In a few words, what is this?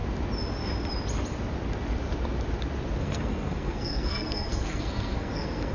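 bird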